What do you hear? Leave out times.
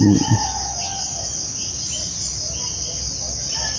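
Steady high-pitched chorus of insects, such as crickets, trilling in finely pulsing rhythm.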